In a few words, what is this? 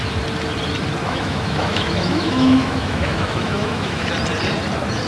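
ambience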